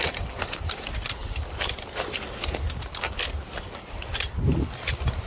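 Metal climbing hardware on a tower climber's harness, carabiners and hanging tools, clinking and jangling in irregular clicks during a descent down the tower, over a low steady rumble of wind on the microphone.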